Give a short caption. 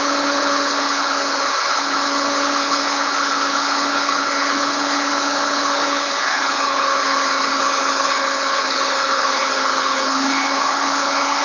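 Power tool working wood, with an uneven, pulsing rubbing sound.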